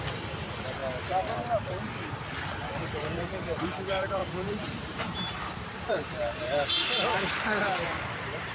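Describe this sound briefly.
Street noise: a steady low rumble of road vehicles, with scattered bits of men talking in a gathered crowd.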